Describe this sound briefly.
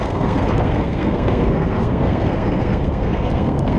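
Wind rushing over the camera microphone on a mountain-bike descent, with a steady rumble of riding noise and frequent small clicks and rattles from the bike on rough trail.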